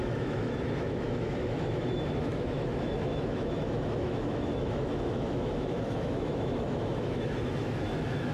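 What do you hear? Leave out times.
Steady jet engine and airflow noise inside a fighter jet's cockpit in flight.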